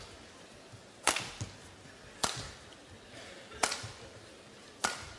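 Badminton rackets hitting a shuttlecock back and forth, four sharp strikes about a second and a quarter apart.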